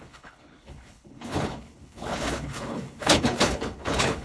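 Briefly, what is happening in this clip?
Black metal shelving unit with chipboard shelves being shifted and dragged out of a tight gap.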